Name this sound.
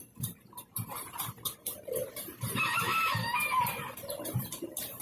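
rooster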